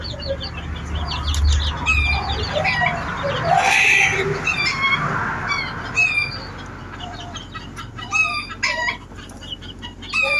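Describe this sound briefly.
Quail calling: many short, high chirps and peeps at an irregular pace.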